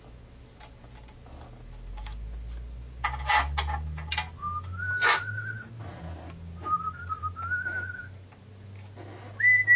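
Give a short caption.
A man whistling a tune to himself in short, wandering phrases, with scattered clicks and a brief clatter of hand tools on metal.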